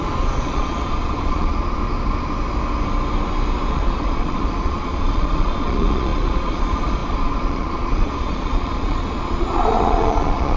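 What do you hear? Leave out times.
Micro quadcopter's small brushed motors and propellers buzzing steadily in flight, a constant whine of several steady tones.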